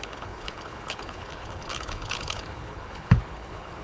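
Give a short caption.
A hand trigger spray bottle of leak-detection solution squirted in a quick run of short spritzes over a pressurized two-stroke scooter engine, checking for air leaks.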